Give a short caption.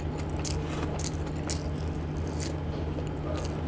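Close-miked eating sounds: chewing and biting into fried pakoras and khichdi eaten by hand, with many short wet mouth clicks. Now and then there is a light clink of fingers or food on the plate, all over a steady low hum.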